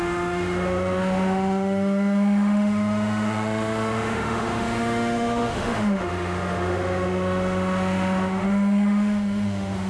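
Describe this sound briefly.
Dacia Logan race car's engine heard from inside the cabin, held under hard load with the revs climbing slowly.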